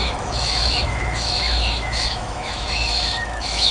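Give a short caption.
Common starling nestlings giving a rapid series of short, raspy, high-pitched begging calls while a parent feeds them.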